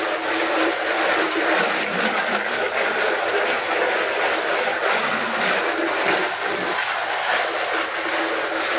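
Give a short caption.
Plastering float rubbing over freshly applied Reibeputz textured render on a wall, a continuous gritty scraping as the grain is worked into its texture.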